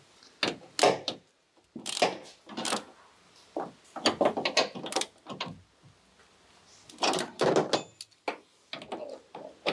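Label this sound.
power drill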